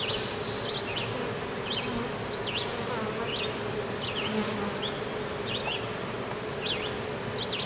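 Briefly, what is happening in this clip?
Honey bees buzzing around a hive in a steady hum.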